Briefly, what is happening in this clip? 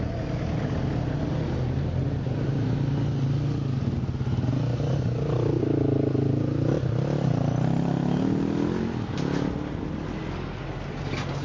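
Engines of off-road trucks and a pickup running at low speed: a steady low drone.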